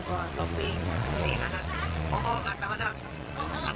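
A group's voices talking and laughing over a steady low rumble of road traffic, which grows stronger for a couple of seconds in the middle.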